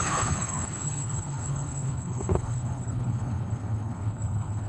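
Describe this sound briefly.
Electric RC foam plane's Scorpion SII-2208 1100KV brushless motor and 9x4.7 propeller buzzing in flight, its pitch wavering with the throttle.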